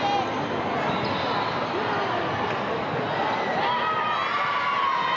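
Hubbub of many voices chattering and calling in a large hall, with a ball bouncing on the court floor.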